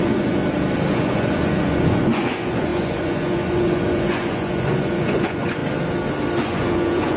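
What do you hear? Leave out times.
Large deep-drawing press forming stainless steel sink bowls, running with a steady machine hum.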